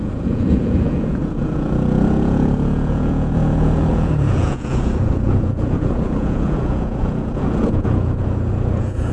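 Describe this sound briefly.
Bajaj Pulsar NS200's single-cylinder engine running under way, its note rising and falling with the throttle.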